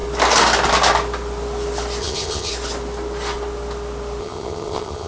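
Plastic bag of sweet potato fries rustling and crinkling as it is handled, about half a second to half a second in. A steady faint tone holds underneath and stops near the end.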